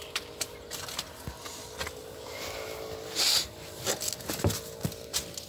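Footsteps and scuffing on dry leaves and stony ground: scattered clicks and crackles, one louder crunch about halfway through and a sharp knock a second later, over a faint steady hum.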